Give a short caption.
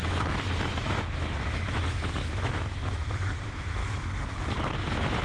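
Strong crosswind buffeting the microphone of a GoPro on a moving motorcycle, a loud, steady low rumble with hiss above it.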